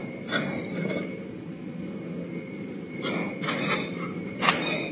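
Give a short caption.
A knife slicing through watermelon rind and flesh into wedges.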